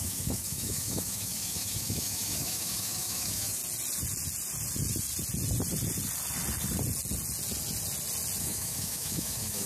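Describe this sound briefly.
Water spraying and splashing onto a boat's fiberglass deck as a steady hiss, with wind gusting on the microphone.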